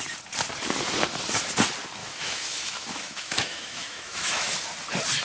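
Footsteps and rustling on the ground, with irregular short knocks and scrapes as debris is handled and lifted.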